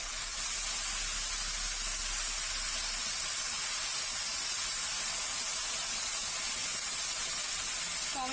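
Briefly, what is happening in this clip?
Pointed gourd and potato pieces frying in hot oil in a pan: a steady sizzling hiss.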